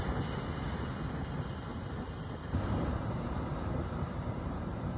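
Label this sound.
balloon burner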